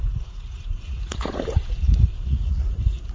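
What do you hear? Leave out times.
Wind rumbling on the microphone while a spinning reel is cranked to retrieve a lure.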